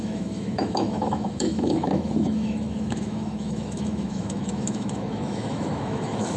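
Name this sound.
metal parts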